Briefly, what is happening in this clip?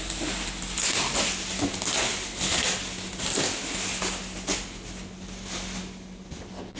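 Plastic wrapping crinkling and cardboard packaging being handled around a boxed kit of steel frame tubes and wooden slats, with irregular rustles and light knocks.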